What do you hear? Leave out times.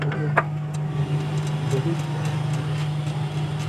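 A steady low hum, with a few light clicks and taps from a steel pin working on a small metal-topped chip.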